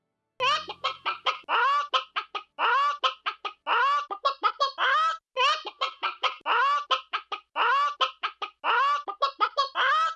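Chicken clucking in quick runs of short clucks mixed with a few longer drawn-out calls, starting about half a second in after a moment of silence.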